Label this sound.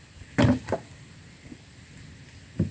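knock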